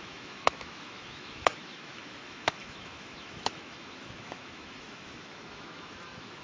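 A hatchet chopping firewood into kindling: sharp, clean strikes about once a second, five in all, stopping about three and a half seconds in.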